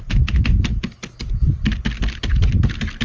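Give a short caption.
Crumpled paper dabbed quickly against wet spray paint on a board, making quick, even taps in two runs.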